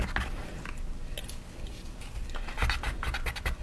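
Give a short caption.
Wooden craft sticks stirring and scraping dish-soap and cornstarch paint in the compartments of a plastic ice cube tray: a run of light ticks and scrapes.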